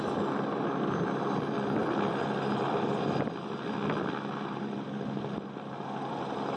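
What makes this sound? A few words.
helicopter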